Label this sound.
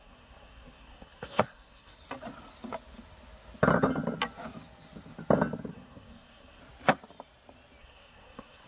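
chopping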